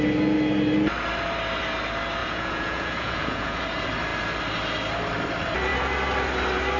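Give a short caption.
Case IH Maxxum 140 tractor's diesel engine running steadily with a strong droning tone.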